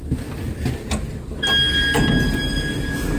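An Evans passenger lift's chime rings once about one and a half seconds in: a single bell-like tone that holds and fades over about two seconds. A few short clicks come before it, over a low rumble.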